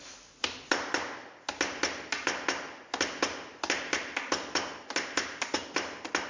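A hammer tapping a planer block laid on a forme of metal letterpress type, in quick sharp knocks about four a second, starting about half a second in. The tapping settles the letters level in the chase before it is locked up.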